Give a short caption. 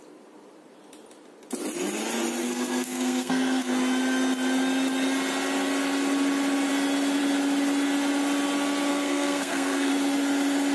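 Mixer grinder motor dry-grinding chillies and garlic in its steel jar.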